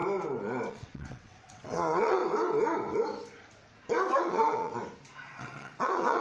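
Basset hound and Dogo Argentino play-wrestling, with whining, yipping dog vocalizations in four bursts, each about a second long.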